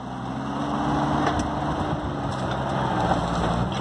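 Engine of farm machinery running steadily at a low pitch. Its note rises slightly over the first couple of seconds, then holds.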